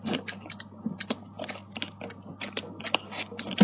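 Irregular light clicks and taps, several a second, from a stylus on a tablet screen as handwriting and graphs are drawn, over a faint steady hum.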